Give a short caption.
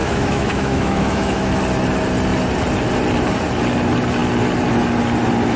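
BMW G310R's 313 cc single-cylinder engine running steadily as the motorcycle is ridden.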